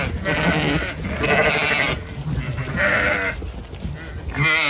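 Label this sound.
sheep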